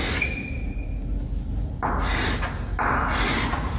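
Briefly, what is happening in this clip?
Chalk being drawn across a chalkboard.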